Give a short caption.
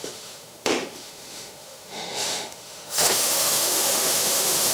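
A few light knocks and rubs of handling.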